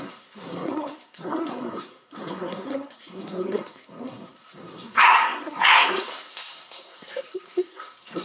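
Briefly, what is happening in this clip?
A chow chow and a Rottweiler puppy squaring off: a run of low growls.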